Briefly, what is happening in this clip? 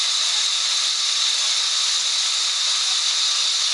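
Vertical band sawmill cutting lengthwise through a log as it is pushed along the blade: a steady, high rushing noise that does not let up.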